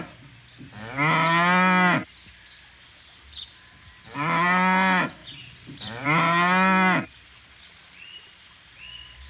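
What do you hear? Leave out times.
Farm livestock bleating.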